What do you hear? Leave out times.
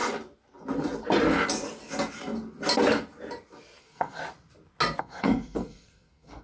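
Serrated knife sawing through button mushrooms on a plastic chopping board: irregular cuts and taps of the blade against the board, with pauses between strokes.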